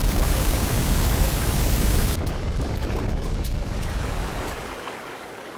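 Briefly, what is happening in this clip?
Earthquake shaking picked up by a camera's microphone: a heavy low rumble.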